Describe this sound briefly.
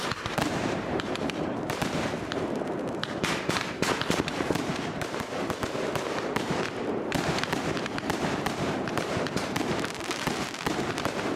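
Aerial fireworks going off without pause: a dense, continuous run of bangs, pops and crackling from shells bursting overhead.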